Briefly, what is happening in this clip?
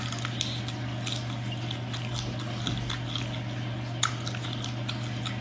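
Mantis shrimp shells clicking and crackling as they are peeled apart by hand, with wet sucking and chewing sounds, over a steady low hum.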